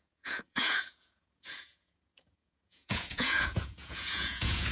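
A few short breathy exhalations, then a loud rustling handling noise with a low rumble close to the microphone from about three seconds in, as the fleece robe is moved against the phone.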